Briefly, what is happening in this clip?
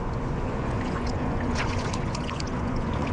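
Small snook splashing at the water's surface as it is brought to the kayak and lifted out by the line, over the steady hum of a motor.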